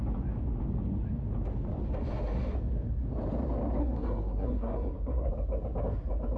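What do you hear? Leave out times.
Steel roller-coaster train running on its track with a steady loud rumble through a dark enclosed section.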